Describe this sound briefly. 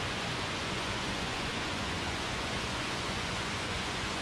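Waterfall's steady rushing roar of falling water, even and unbroken.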